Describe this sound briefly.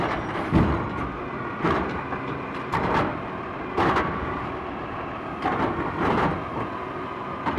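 Autocar ACX garbage truck with a DaDee Scorpion side-loader body, its engine running as it drives up and pulls alongside the carts.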